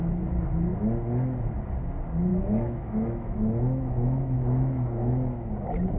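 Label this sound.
car engine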